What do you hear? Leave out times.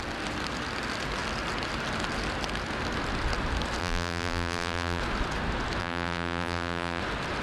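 Steady rain falling on city streets, an even hiss.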